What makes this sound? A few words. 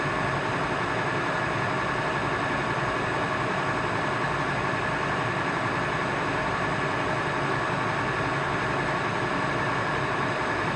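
metal lathe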